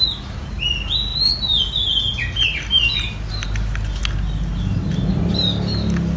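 A small bird chirping a quick run of sliding notes during the first three seconds. A low steady hum comes up in the last couple of seconds.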